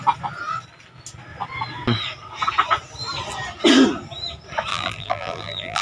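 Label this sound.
chicken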